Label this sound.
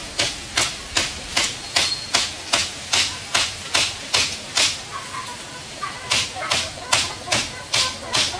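tapping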